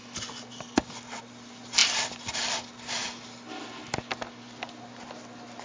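Handling of take-apart bird ornament pieces: a few sharp clicks and bursts of soft rustling as small parts are picked up and fitted together, over a faint steady hum.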